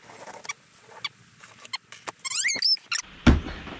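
A utility knife slitting packing tape on a large cardboard box: scattered clicks and scrapes, then a squeaky screech rising and falling in pitch about two and a half seconds in. A loud dull thump follows near the end.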